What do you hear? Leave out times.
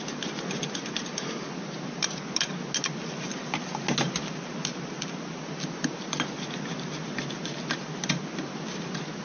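Scattered light clicks and taps of small metal carburetor parts and a screwdriver being handled during reassembly of a Mikuni VM22 carburetor.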